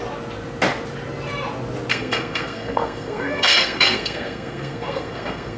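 Serving utensil and dishes clinking as food is dished onto a plate: a handful of separate sharp clinks, the loudest pair about two-thirds of the way through.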